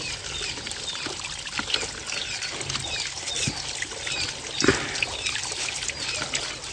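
A thin stream of water pouring from a pipe and splashing over a plastic toy held under it, then into a plastic basket, with one sharp knock about four and a half seconds in.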